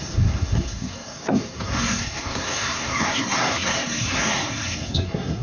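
Knocks and bumps on a fibreglass boat as it is worked on, with one sharp knock about one and a half seconds in, followed by a rough, steady hiss for a few seconds.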